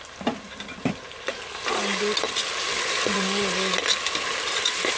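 Ground mint, green chilli and ginger-garlic paste spooned into hot oil and onions in a pressure cooker pot. The paste starts sizzling loudly about two seconds in. A metal spoon clacks against the pot several times.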